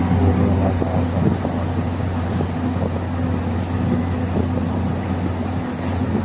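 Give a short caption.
Concrete mixer truck's diesel engine running steadily with a low, even drone, with a few faint knocks now and then.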